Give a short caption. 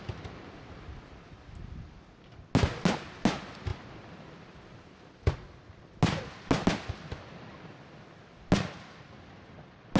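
Aerial firework shells bursting in a display: about fifteen sharp bangs, often two or three in quick succession, each trailing off in a fading echo.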